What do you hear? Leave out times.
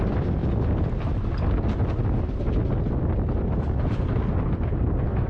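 Motorcycle running as it is ridden, under loud, steady wind rumble and crackle on the microphone.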